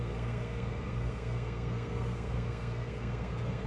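A steady low hum that holds level and unchanging throughout.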